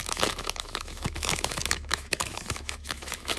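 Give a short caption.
Plastic chocolate-bar wrapper crinkling as hands handle and fold it.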